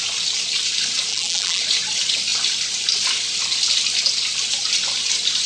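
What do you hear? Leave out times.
Steady rush of running water, with small scattered ticks and splashes.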